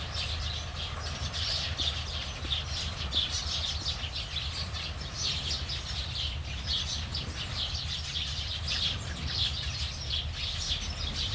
Autumn sparrows chatter in bushes near the fjord, Nørgårdvej, Struer, Denmark - Autumn sparrows chatter in bushes near the fjord
A grey late September day, with distant waves and digging machine.
28 September